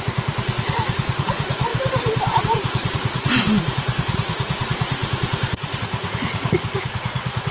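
A small engine idling out of sight, an even low throb of about ten beats a second, over the steady rush of river rapids.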